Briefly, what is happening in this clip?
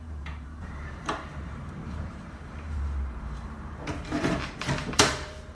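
Small notebook pages and covers being handled and fitted into a desktop binding punch machine: a scattering of light knocks and clicks with paper rustle.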